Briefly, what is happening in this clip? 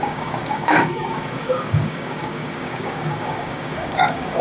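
Typing on a computer keyboard: scattered key taps, single and in quick runs, over a faint steady hum.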